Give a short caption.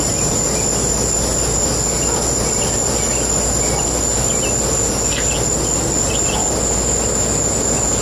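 Crickets trilling in a steady, continuous high-pitched chorus.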